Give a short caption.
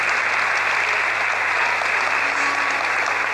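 Audience applauding, a steady patter of many hands clapping that slowly tapers off.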